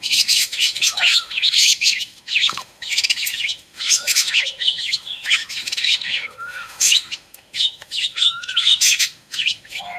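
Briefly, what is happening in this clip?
A flock of budgerigars chirping and chattering: fast, nearly continuous high twittering mixed with short warbled notes, broken only by brief pauses.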